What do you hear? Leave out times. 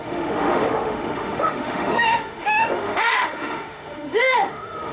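Plastic ball-pit balls rustling and clattering as they are churned and thrown.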